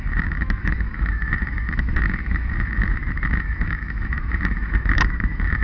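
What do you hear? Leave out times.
Wind buffeting the microphone over the rumble and rattle of a bike riding over a rough, stony dirt track, with frequent sharp knocks and a steady high whine.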